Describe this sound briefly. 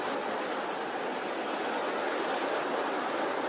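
Steady roar of surf breaking on a sandy beach, an even wash of noise with no pauses.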